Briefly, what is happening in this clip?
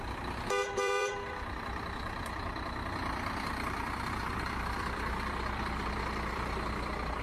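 Truck engine running steadily.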